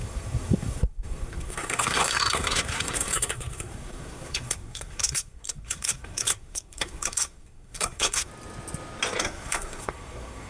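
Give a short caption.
Hand-tool work under a car.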